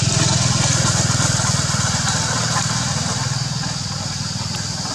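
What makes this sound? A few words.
motorcycle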